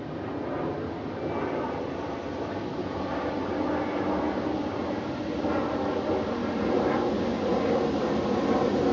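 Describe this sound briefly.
Distant drone of two Class 66 diesel locomotives and their EMD two-stroke V12 engines approaching, growing steadily louder.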